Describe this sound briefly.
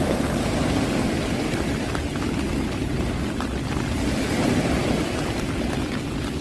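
Sea surf.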